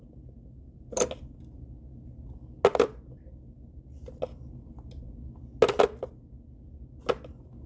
Sound effects > Objects / House appliances
TOYMisc-Samsung Galaxy Smartphone, CU Chatter Telephone, Receiver, Pick Up, Hang Up Nicholas Judy TDC
A chatter telephone receiver being picked up and hanged up.
chatter-telephone, hang-up, Phone-recording, pick-up, receiver